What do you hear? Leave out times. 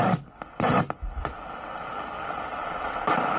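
Panasonic GX10 II portable radio hissing with static on the medium-wave band as its tuning knob is turned, with several loud crackling bursts of noise. It is a sign that the repaired band is picking up signal again.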